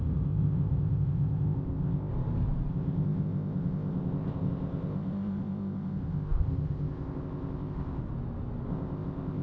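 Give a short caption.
Fiat 500's engine and tyre noise heard inside the cabin while driving at speed.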